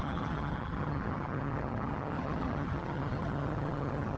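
Steady road-traffic noise: a constant low rumble of cars on the street.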